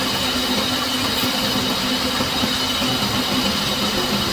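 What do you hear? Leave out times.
Metal lathe running and cutting a disc of high-strength steel, the blank for a spur gear.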